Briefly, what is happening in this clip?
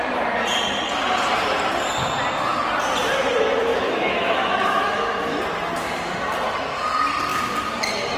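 Badminton rackets striking shuttlecocks: sharp smacks at irregular intervals, ringing in a large echoing hall, over the steady chatter of players' voices.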